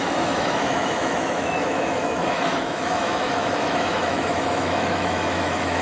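Steady in-flight roar of engine and rushing air, heard from aboard an aircraft in flight, with a low hum coming in a little past the middle.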